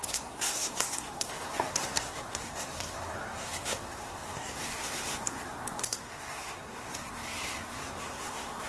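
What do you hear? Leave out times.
Paper rustling and crinkling in irregular crackles and sharp clicks as a large manila mailing envelope is handled and opened and a painted card is pulled out of it.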